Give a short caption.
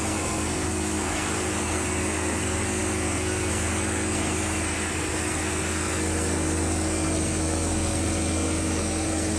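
Diesel-engined Ritlee 225 hydraulic-feed wood chipper running steadily while chipping, wood chips blowing out of its discharge chute.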